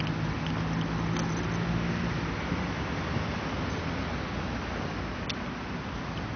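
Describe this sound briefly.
Steady road traffic noise.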